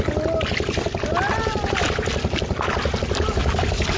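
An engine running steadily with a fast, even pulsing beat, with short sliding chirps over it.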